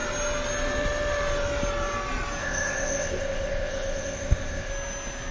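50 mm electric ducted fan of an RC model Avro Vulcan whining steadily in flight, its pitch sinking slightly as the plane passes.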